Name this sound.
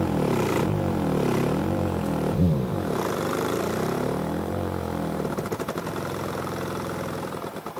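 subwoofer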